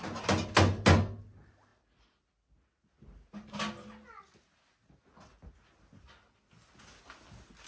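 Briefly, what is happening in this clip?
Rustling and flapping of a heavy quilted sofa cover as it is spread and shaken out over a sofa.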